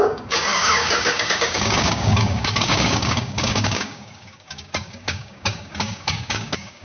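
Chevy Silverado's 5.3 LS V8, with open turbo headers and no turbos fitted, cranks and fires, running loud and rough for about three seconds before dying. A string of sharp pops, about two to three a second, follows near the end. It is running with one spark plug wire off, so one cylinder is dead.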